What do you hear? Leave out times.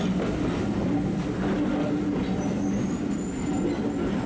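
Passenger carriages rolling slowly past a platform, their wheels clicking over rail joints under a steady low rumble.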